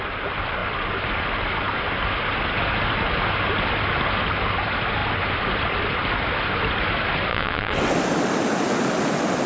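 Snowmelt mountain stream rushing steadily over rocks. About seven seconds in it changes to a fuller rush of fast, turbulent river water.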